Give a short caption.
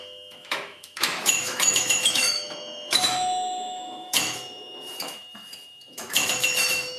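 1976 Gottlieb Surf Champ electromechanical pinball machine in play: its score chimes ring over rapid clattering clicks from the machine's switches, relays and solenoids. This comes in several bursts with short lulls between them.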